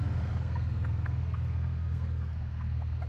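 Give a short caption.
Silkie chicken clucking softly in short, scattered notes while foraging, over a steady low hum.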